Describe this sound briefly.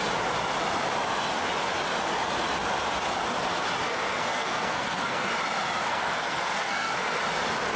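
Freight train hauled by a Siemens ES 64 F4 (class 189) electric locomotive passing through a station without stopping.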